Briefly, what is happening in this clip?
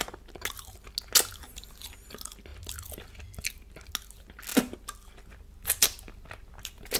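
Close-miked mouth sounds of a person eating a chocolate-topped cupcake with Smarties: chewing with irregular sharp crunches and wet clicks and smacks, a few louder ones scattered through.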